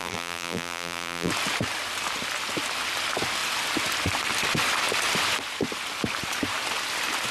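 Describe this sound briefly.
Steady rain falling, an even hiss with many sharp taps of individual drops landing close by.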